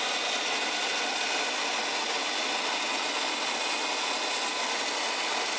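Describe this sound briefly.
RoboCut vacuum haircutter running steadily, a constant even noise from its built-in vacuum motor, as the clipper head is worked through the hair and the cuttings are sucked up the hose.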